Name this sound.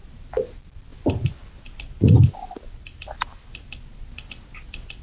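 clicks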